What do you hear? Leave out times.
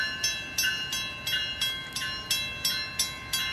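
Level-crossing warning bell dinging in a quick, even rhythm throughout. Over it, a Brightline Siemens Charger SCB-40 locomotive's horn sounds the grade-crossing signal as the train approaches the crossing: two long blasts, one short.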